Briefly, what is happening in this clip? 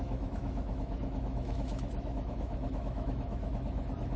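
A small boat's engine running steadily and loud at a constant speed, an even low drone.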